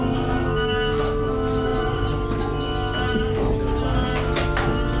cologne, kleiner griechenmarkt, a-musik
aufnahme anlässlich des la paloma spezials
im plattenladden der a-musik
project: social ambiences/ listen to the people - in & outdoor nearfield recordings